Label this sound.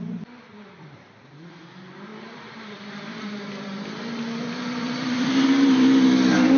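rally car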